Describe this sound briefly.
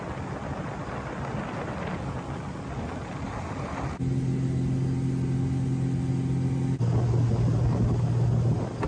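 Boat outboard motor running steadily under way, with wind and water rushing past; the engine note shifts a few times.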